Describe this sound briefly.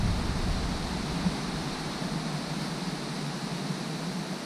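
Steady rushing outdoor noise.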